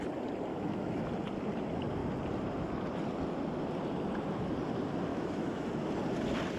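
Wind buffeting the microphone over the wash of breaking surf: a steady, loud rushing noise.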